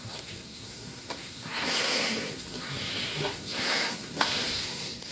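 Hand-held sparkler fizzing and crackling, with two louder hissing swells about two and four seconds in.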